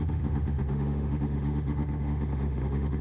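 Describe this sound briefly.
Peugeot 205 T16 rally car's turbocharged four-cylinder engine running at a steady speed.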